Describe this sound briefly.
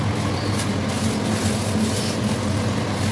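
A steady low mechanical hum.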